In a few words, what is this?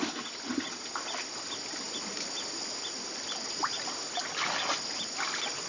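water splashing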